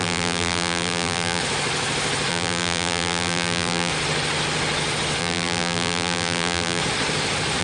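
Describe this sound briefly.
A 42-inch band sawmill running with a steady low hum.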